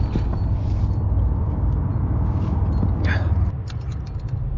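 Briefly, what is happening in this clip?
A trad climbing rack of carabiners and cams clinking and jangling on a harness as the climber moves, with scattered clinks throughout. Underneath runs a steady low rumble of wind buffeting the microphone.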